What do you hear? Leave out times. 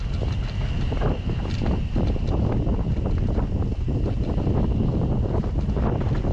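Wind rushing over the microphone of a camera on a mountain bike riding down a dirt forest trail, with frequent clatter and knocks from the bike going over bumps. A steady high-pitched buzz runs underneath.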